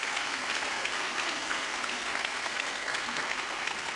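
Audience applauding steadily, many hands clapping at once, a welcome for the next speaker.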